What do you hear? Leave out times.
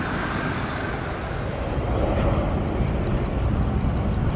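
Boeing 777-300ER's GE90 turbofan engines on final approach: a steady, low jet rumble.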